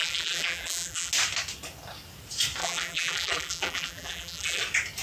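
Mayonnaise being squeezed from a soft plastic pack onto diced potatoes: faint, scattered short crinkles and squirts in several small clusters.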